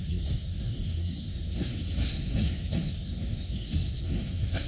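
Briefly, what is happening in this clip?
Ravenglass and Eskdale Railway 15-inch gauge steam locomotive running into the station with its train, steam hissing.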